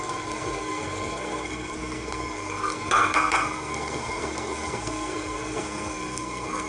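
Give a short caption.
KitchenAid tilt-head stand mixer running steadily with a constant motor whine, its flat beater whipping butter in a stainless steel bowl.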